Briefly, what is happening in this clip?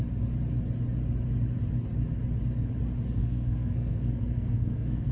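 13.5K BTU Dometic rooftop air conditioner running: a steady low hum of its compressor and fan.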